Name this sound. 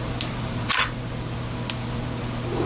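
click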